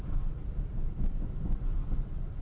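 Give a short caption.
Steady low rumble of a car driving along a road, its engine and tyre noise heard from inside the cabin.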